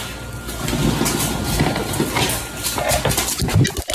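Handling noise from a phone being carried and jostled: scattered soft knocks and rustling, then a cluster of loud thumps near the end as the phone is swung around.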